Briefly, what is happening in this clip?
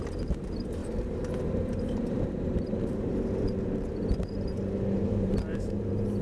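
Jeep Cherokee XJ's 2.1 L four-cylinder turbodiesel heard from inside the cab, pulling under load.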